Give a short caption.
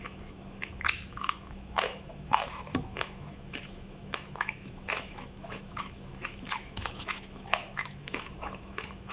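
Close-up mouth sounds of a person biting and chewing fried chicken eaten by hand: irregular crunchy bites, smacks and clicks all through, over a faint steady hum.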